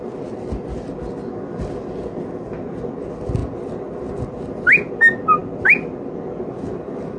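Cockatiel whistling a short phrase of four quick notes about four and a half seconds in. The first and last notes rise sharply, and the two between are short and level.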